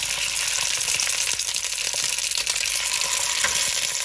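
Chicken pieces frying in hot olive oil in a cast-iron potjie pot: a steady sizzle with many small crackles and pops as raw pieces go into the oil.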